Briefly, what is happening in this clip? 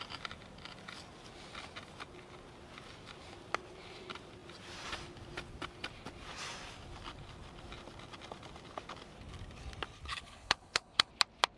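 Thin sandstone flagstone pieces clinking and scraping as they are handled.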